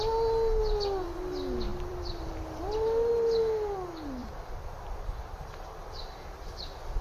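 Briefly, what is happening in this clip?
Domestic cats yowling at each other in a territorial standoff.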